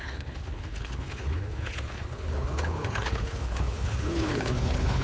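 Snowmobile engine running as the machine comes closer and passes by, getting louder toward the end, its pitch rising and falling.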